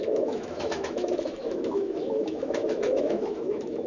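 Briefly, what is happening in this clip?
Domestic roller pigeons of the Bosnian prevrtač breed cooing in the loft, many overlapping coos without a break, with scattered light clicks.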